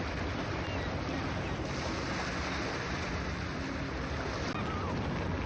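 Small Lake Ontario waves washing onto the shore in a steady rush, with wind rumbling on the microphone. A few faint gull calls sound over it.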